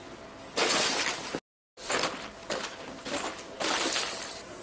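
Crashing, smashing impacts as ramen cups and shop goods are knocked over and broken. There is one crash about a second in, a brief cut to silence, then a run of four more crashes, each trailing off in a noisy wash.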